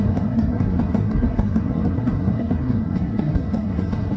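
Junior Rotax kart's 125cc single-cylinder two-stroke engine running steadily at an even engine speed.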